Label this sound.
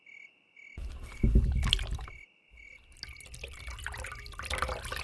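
water basin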